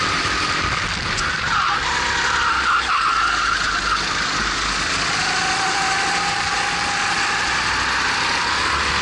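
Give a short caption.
Honda GX270 single-cylinder four-stroke kart engine at racing speed, its pitch climbing along the straights and dropping away when the throttle is lifted for corners, several times over, over a steady rush of wind noise.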